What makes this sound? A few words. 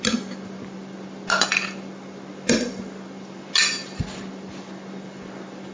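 glassware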